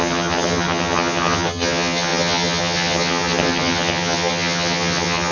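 Rushing white water of mountain-stream rapids pouring between granite boulders. A loud, steady rush of water, broken for a moment about one and a half seconds in.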